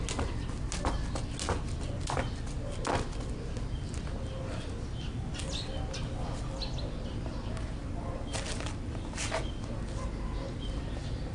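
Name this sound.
jump rope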